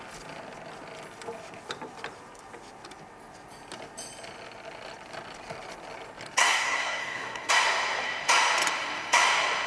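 Metal lathe's three-jaw chuck being tightened with its chuck key onto a plastic rod. Light handling clicks come first, then, about six seconds in, five loud metallic clanks that ring out, each under a second apart.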